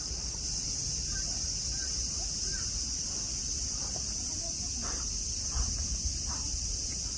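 Summer cicadas in a steady chorus, one unbroken high buzz.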